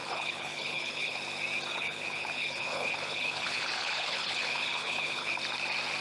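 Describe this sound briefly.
Night chorus of frogs and insects at a waterhole.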